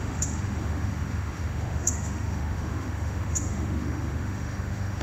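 A faint steady high-pitched insect-like trill, with short high chirps repeating about every one and a half seconds, over a steady low rumble.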